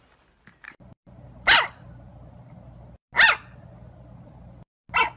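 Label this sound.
puppy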